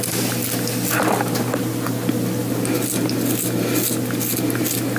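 A long-haired cat biting and chewing a slice of caramel apple: faint, irregular clicks of its mouth and teeth, over a steady low hum.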